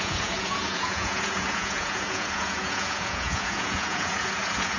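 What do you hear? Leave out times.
Shrimp curry bubbling and sizzling in a kadai on the stove: a steady hiss.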